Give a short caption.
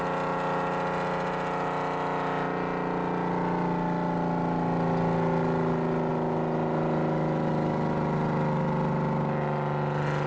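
Detroit Diesel 6-71 two-stroke diesel in a Ford L9000 truck, running steadily under load as it pulls up a grade, heard from inside the cab.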